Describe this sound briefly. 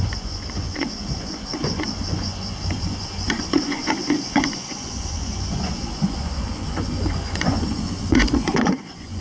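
Steady high insect chirring with a faint pulsing, under scattered knocks and clatter.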